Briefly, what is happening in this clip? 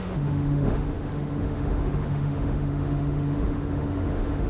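A 90 hp outboard motor driving a small boat at speed.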